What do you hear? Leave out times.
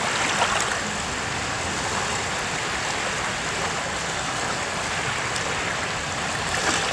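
Small waves lapping at the shoreline: a steady wash of shallow water over sand, with a few brief louder splashes as ripples break at the water's edge.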